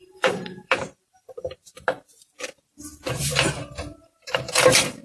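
Sharp metallic clicks and clinks from an Isuzu Elf's drum brake shoe and its springs being worked off the backing plate by hand, five or so separate knocks with the loudest near the end.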